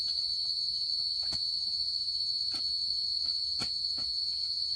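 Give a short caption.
Steady high-pitched insect chorus, with faint scattered ticks.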